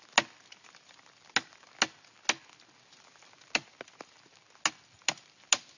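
Force Elite tactical knife blade chopping into a spruce log: a series of sharp, hard strikes, coming in quick runs of about two a second with short pauses between them.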